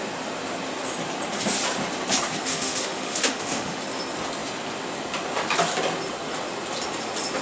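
Bengal kittens playing on a hard tile floor: scattered knocks and clatters from toys and paws, the loudest a little before six seconds in, over a steady background hiss.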